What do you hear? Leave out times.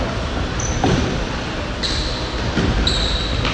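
Futsal players' indoor shoes squeaking on a wooden court in short high chirps, with a few thuds of the ball being kicked or bouncing, in a large sports hall.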